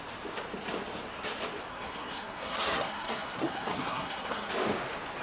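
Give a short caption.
Rescue equipment being unpacked by hand.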